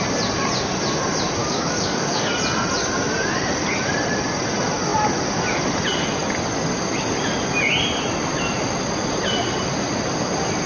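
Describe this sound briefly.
Tropical rainforest ambience: a steady high drone of insects with scattered bird calls.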